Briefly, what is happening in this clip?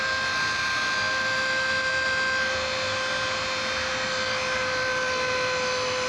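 Hydraulic power unit of a direct-push soil sampling probe rig running steadily under load with a constant whine while the sampler is pushed into the ground.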